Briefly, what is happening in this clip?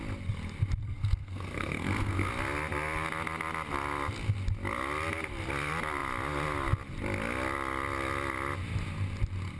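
Dirt bike engine running while riding a rough trail, the revs rising and falling over and over as the throttle is worked, with a couple of brief drops in revs.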